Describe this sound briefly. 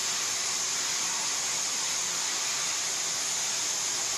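A vial external washing machine and its conveyor line running: a steady, loud, high hiss with a faint low hum beneath it.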